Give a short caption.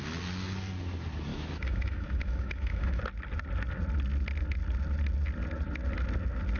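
Polaris Ranger RZR side-by-side engine revving up and down again and again as it is driven hard on snow.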